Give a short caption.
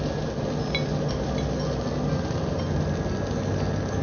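Thick cuts of pork sizzling steadily on a hot grill grate.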